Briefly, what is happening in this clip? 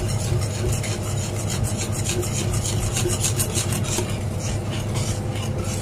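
Hand whisk beating flour into chocolate cake batter in a glass bowl, its wires scraping and ticking rapidly against the glass.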